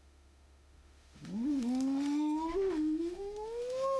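A man's voice holding one long sung note that slowly rises in pitch, starting about one and a half seconds in, over a faint low hum.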